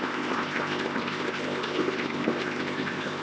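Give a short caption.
Stream running steadily, an even rush of water.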